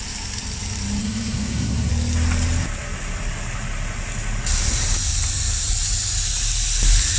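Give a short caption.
Egg and thin beef patties sizzling on a flat-top griddle, a steady hiss cut abruptly in several places, over a low rumble.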